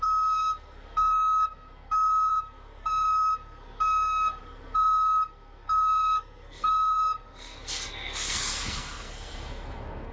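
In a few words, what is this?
backup alarm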